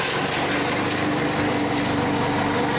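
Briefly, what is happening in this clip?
Craftsman riding lawn mower's engine running steadily with a regular low pulse as the mower drives over dry leaves, mulching them.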